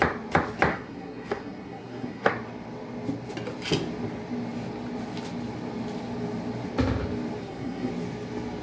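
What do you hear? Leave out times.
A kitchen knife slicing onions on a wooden cutting board.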